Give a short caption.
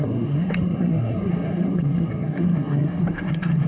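Light metallic clicks and scrapes of an Allen key turning the screws on a cast metal AdBlue unit's cover.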